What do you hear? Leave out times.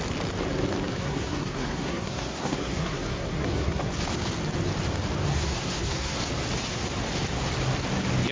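Steady rain pattering on a plastic bag draped over the camera, heard close up as an even hiss with no let-up.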